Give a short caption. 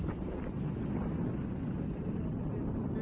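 Steady road and engine noise from riding in a moving car, with wind buffeting the microphone and indistinct voices mixed in.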